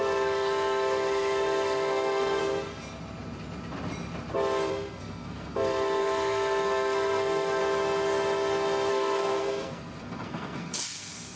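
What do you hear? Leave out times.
Multi-chime air horn of an EMD GP-series diesel locomotive, heard from inside the cab, blowing two long blasts, a short one and a final long one: the long-long-short-long signal for a grade crossing. The locomotive's diesel engine drones steadily underneath, and a short hiss follows the last blast.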